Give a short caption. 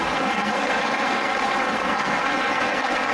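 A concert audience applauding steadily, many hands clapping together.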